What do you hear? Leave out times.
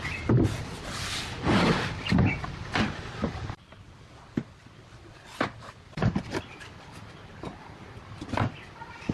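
Pine boards of a handmade folding table and stool knocking and clattering as they are handled, tipped and set down on a wooden workbench.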